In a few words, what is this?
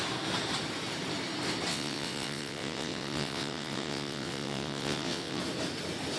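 freight train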